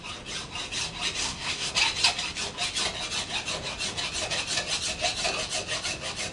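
Hand file rasping on the metal of an old pillar drill in quick, even back-and-forth strokes, filing off burrs.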